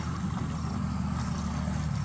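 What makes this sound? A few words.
water splashing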